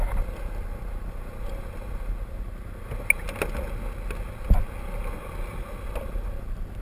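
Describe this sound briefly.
Water splashing and sloshing with irregular knocks, loud and choppy.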